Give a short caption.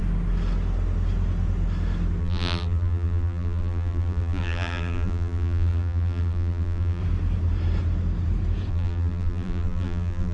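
Idling diesel engine of a heavy truck rig: a steady low rumble, with a few brief sharp noises on top.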